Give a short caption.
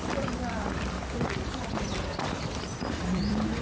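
Footsteps on brick and cobblestone paving, a string of irregular sharp clicks, with voices in the background.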